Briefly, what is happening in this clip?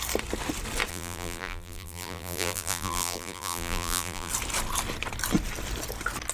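Close-miked chewing of fried breaded chicken nuggets and french fries: irregular crunching and crackling bites with short pauses between mouthfuls.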